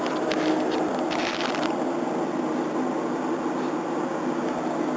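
Handling noise from a hand-held camcorder as it is picked up and moved, crackling and rustling for about the first two seconds. Under it runs a steady machine hum.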